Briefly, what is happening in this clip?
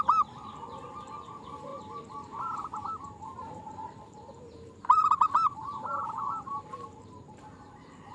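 Female zebra dove (perkutut) calling.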